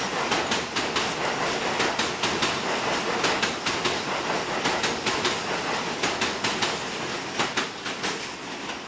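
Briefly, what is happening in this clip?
R62A subway train pulling out of an elevated station, its wheels clattering rapidly over the rail joints.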